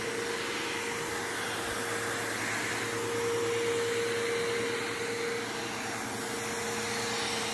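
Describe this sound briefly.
Bissell PowerForce bagged upright vacuum cleaner (2002, model 3522) running steadily while vacuuming, a loud even motor hum with a whooshing airflow.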